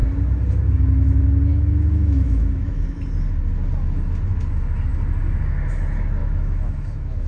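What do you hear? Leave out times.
Inside a moving double-decker bus: a steady low engine and road rumble.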